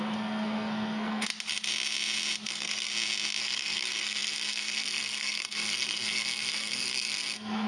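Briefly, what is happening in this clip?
Arc welding a bead onto the steel reinforcement plate on the frame: a steady crackling hiss, with a steady low hum coming to the fore in a few stretches.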